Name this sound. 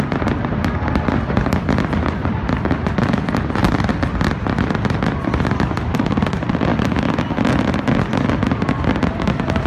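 fireworks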